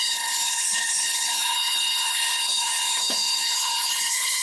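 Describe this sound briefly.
Electric plunge router running with a steady high-pitched whine while it cuts along the edge of a pine board. The pitch sags briefly as the bit bites into the wood and shifts to a new level a few times.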